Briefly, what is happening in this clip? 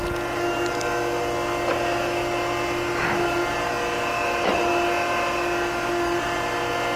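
Okamoto ACCUGAR-124N hydraulic surface grinder running with a steady hum from its hydraulic pump and wheel spindle.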